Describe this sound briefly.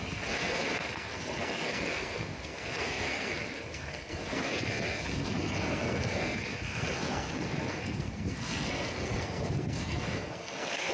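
Small lake waves lapping on the shore.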